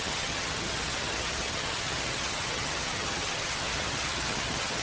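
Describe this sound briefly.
Steady, even hiss from the empty soundtrack of a mute film transfer.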